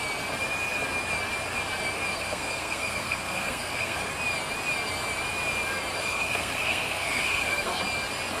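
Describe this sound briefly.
Steady hiss with a thin high whine that wavers slightly in pitch: the camcorder's built-in microphone picking up its own running tape mechanism and recording noise.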